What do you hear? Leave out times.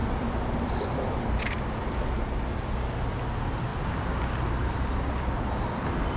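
Steady city traffic noise, a continuous low rumble of passing vehicles.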